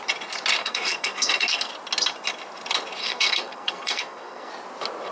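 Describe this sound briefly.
Bursts of rapid ratcheting clicks from a bicycle's crank and drivetrain and the tools working on them.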